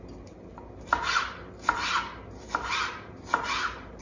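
Ceramic chef knife slicing a red bell pepper into strips on a cutting board: regular strokes, each a sharp tap with a short crisp hiss, starting about a second in and coming a little under once a second.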